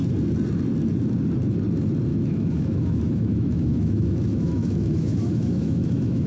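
Steady low rumble inside the cabin of a Boeing 737-800 in flight: its CFM56-7B jet engines and the rush of air over the fuselage during the climb-out after takeoff.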